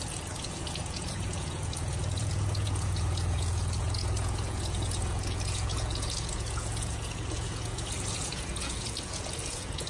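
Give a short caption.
Water running steadily from a kitchen faucet, splashing over a puppy and into a stainless steel sink.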